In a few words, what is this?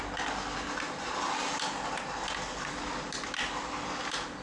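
RC transmitter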